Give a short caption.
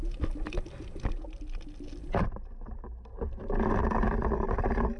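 Underwater water noise picked up by a diving camera.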